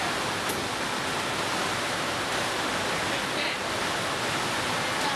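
Steady rushing noise at a food kiosk kitchen counter, even and unbroken, with faint voices near the end.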